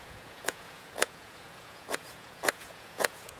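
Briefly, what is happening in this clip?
A kitchen knife chopping onion on a wooden board.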